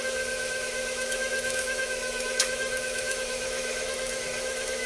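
KitchenAid stand mixer's motor running steadily, turning the meat grinder attachment as raw chicken is pushed through it. A single short click about two and a half seconds in.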